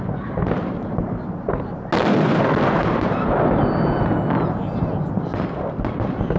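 Festive fireworks salute: a string of sharp bangs from the shells bursting overhead, with a much louder salvo about two seconds in that rings out and dies away over a second or so. Crowd voices underneath.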